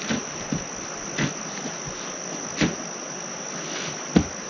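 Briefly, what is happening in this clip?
A cricket's steady high-pitched trill, with about five light, sharp knocks scattered through it.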